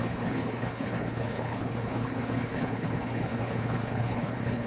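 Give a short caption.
Mighty Viper PRW-5340 CNC bridge mill running with its coolant flowing: a steady low machine hum with a faint steady high tone.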